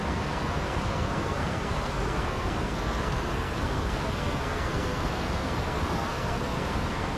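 Steady rushing roar of river water pouring over rock slabs, cutting off abruptly near the end.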